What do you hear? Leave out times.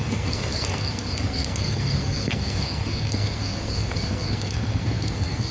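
A cricket chirps in long runs of rapid high pulses, broken by short pauses several times. Under it come the faint scattered crackles and pops of a burning wood fire.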